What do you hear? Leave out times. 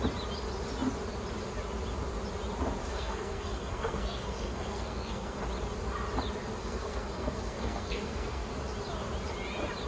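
Swarm of Buckfast honey bees buzzing steadily around an open hive, a dense, even hum.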